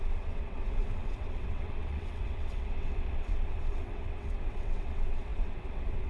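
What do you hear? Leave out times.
Car driving at a steady speed through a road tunnel: continuous low engine and tyre rumble with a steady drone, heard from inside the car.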